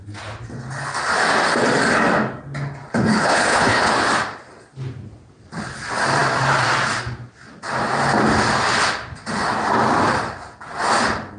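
A straightedge scraped and dragged across a sand-and-cement screed bed to level the floor before tiling, giving a gritty rubbing in repeated strokes that each last about a second or two.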